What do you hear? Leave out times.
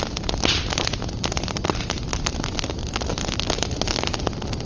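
Wood fire crackling.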